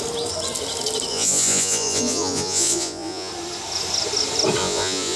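Wet cast net with fish caught in it being lifted and shaken over bare ground: a burst of flapping and slapping about one and a half seconds in, and a smaller one near three seconds.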